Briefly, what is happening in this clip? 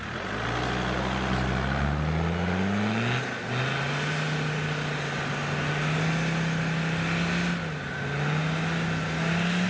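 An off-road 4x4's engine revving hard.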